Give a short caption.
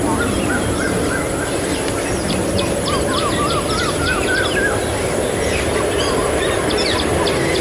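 Boeing 787 Dreamliner's jet engines spooling up for take-off.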